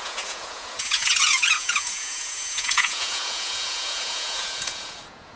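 Light scratching and clicking of a metal timing-belt sprocket being handled and brushed with paint on a workbench, in a few short clusters over a steady hiss that drops away about five seconds in.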